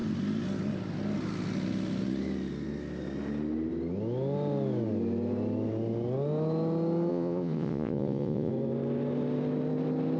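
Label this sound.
motorcycle engine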